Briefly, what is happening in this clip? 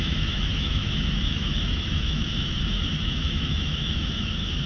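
A steady night chorus of frogs from nearby rice paddies, heard as even high calling.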